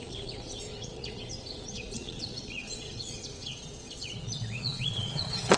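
Small birds chirping over and over, many short falling chirps. From about four seconds in comes a low rustling, and near the end a single sharp knock.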